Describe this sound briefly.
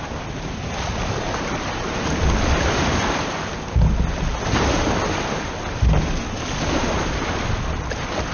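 Waves sloshing against a Hobie Outback kayak's hull and washing up a boat ramp, with wind on the microphone.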